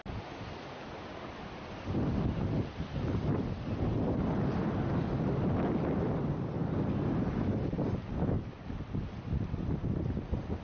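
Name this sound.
wind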